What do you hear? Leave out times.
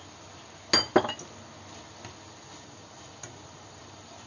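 Glass spice jar and spatula clinking and knocking against a steel frying pan as paprika is added to minced meat and stirred, over a faint steady sizzle of the frying mince.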